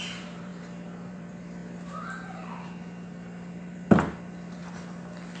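Two short rising-and-falling animal calls, a high one at the very start and a lower one near the middle, over a steady low hum. One sharp knock comes about four seconds in and is the loudest sound.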